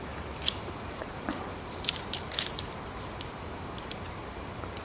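Metal safety carabiners clinking on a steel cable as they are clipped over: a few sharp clicks, with several close together about two seconds in.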